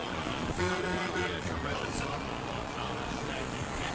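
Coaches running with voices around them, and a bus horn sounding once, a steady tone of just under a second, about a second in.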